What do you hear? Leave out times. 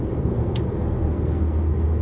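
Container truck running at road speed, heard from inside the cab.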